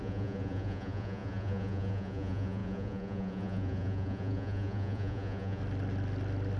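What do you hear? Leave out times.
Toro Super Recycler walk-behind lawn mower's Honda single-cylinder four-stroke engine running steadily at cutting speed, with the blade mowing moderately wet, tall grass.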